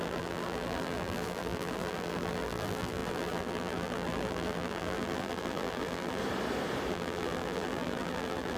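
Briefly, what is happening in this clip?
JCB 3DX Super backhoe loader's diesel engine running under load as the machine drives forward pushing soil with its front loader bucket.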